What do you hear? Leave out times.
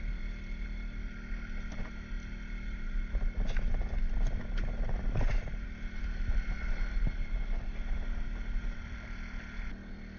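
A small engine runs steadily aboard a boat with a constant low hum.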